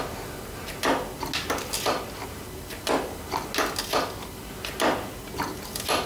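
Light, irregular metallic clicks and taps, about a dozen of them, of a wrench working the bleeder nipple on a motorcycle's rear brake caliper, which is opened and closed while old brake fluid is bled out.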